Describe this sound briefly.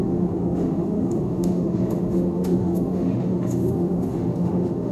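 Eating by hand from a plate of rice and fried chicken: scattered small clicks and rubs of fingers, food and plate, over a steady low hum.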